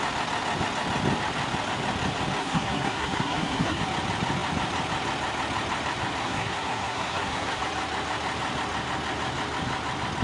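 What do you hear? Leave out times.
The International DT530E 8.7-litre inline-six diesel of a 1999 International 4900 dump truck idling steadily.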